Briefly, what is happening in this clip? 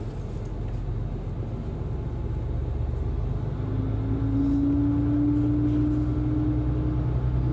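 KiHa 40 diesel railcar's engine heard from inside the car as the train pulls away.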